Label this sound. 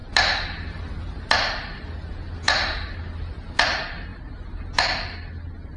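knock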